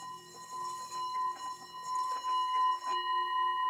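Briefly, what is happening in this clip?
A brass singing bowl played with a wooden striker.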